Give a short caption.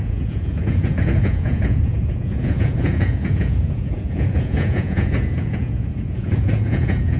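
Double-stack intermodal freight cars rolling past at close range: steel wheels rumbling and clicking on the rails.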